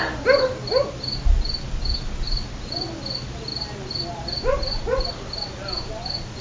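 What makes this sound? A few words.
cricket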